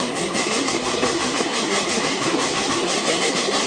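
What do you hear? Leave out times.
Ride-on scale live steam locomotive under way, its steam hiss and exhaust growing steadily louder.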